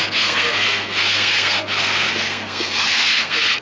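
Wooden hand float rubbed back and forth over a plastered wall: a run of scraping strokes, each under a second, with short breaks between, stopping suddenly near the end.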